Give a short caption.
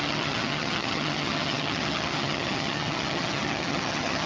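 Waterfall in fast, heavy flow: a steady, even rush of falling water.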